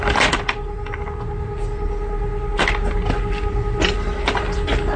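Sharp plastic clicks and knocks as the plastic wicker-style basket holding a rescued civet is handled and its lid shut, the loudest about half a second in and again nearly three seconds in. A faint steady hum runs underneath.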